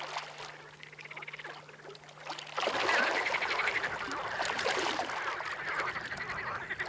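A dense chorus of animal calls starts suddenly about three seconds in, loud and continuous, after a quieter opening with a low steady hum.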